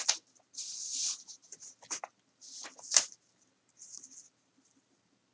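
A folded sheet of paper rustling as it is handled and smoothed flat, in several short rustles, with a few light taps and one sharp tap about three seconds in.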